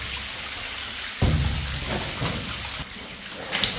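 Water falling from above and splashing steadily onto wooden planks and rock, a rain-like hiss. A loud dull thump about one and a half seconds in, and a few sharp knocks near the end.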